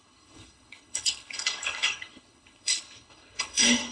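Scattered light clicks and clatter of metal tongs and mussel shells around a steel pan, with one louder clank near the end.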